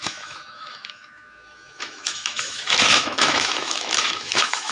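Paper rustling and crinkling as sheets of exercise paper are handled and a page is turned: a burst of crackles and small clicks that starts about two seconds in.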